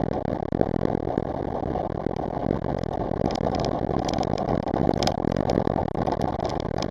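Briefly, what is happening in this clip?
Car driving, its engine and tyre noise heard from inside the cabin.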